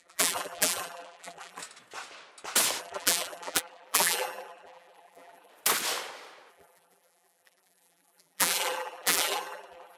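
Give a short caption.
A shotgun fired in quick strings of two to four shots, each shot with a ringing tail. There are about fifteen shots in all.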